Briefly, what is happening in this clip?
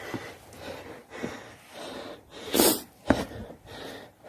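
Hiker's heavy, laboured breathing on an uphill climb, hard regular breaths in and out, with faint footsteps on the trail.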